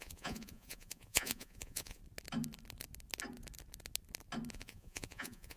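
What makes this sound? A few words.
ticking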